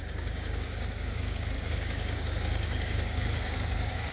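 Tractor engine running at idle: a steady low rumble.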